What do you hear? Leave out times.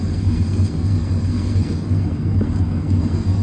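Steady low hum of an electric stand fan running, with a few light clicks of a metal fork against a plate.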